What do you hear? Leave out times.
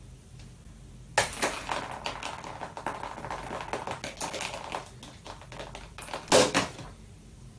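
Scratchy rubbing and scraping as grey paint is smeared across a painted banner on the floor.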